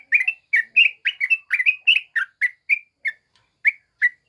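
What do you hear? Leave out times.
Yellow-vented bulbul singing a long, fast run of short chattering notes.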